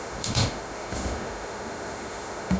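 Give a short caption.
A handful of light, sharp clicks and taps at irregular moments.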